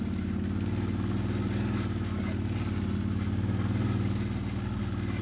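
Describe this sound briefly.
Can-Am quad's engine running steadily as it is ridden over rough ground, with a few brief dips in engine pitch.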